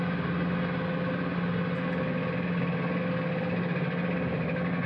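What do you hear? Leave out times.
Looped electric guitar through effects, forming a dense, steady ambient drone of several held tones with no beat.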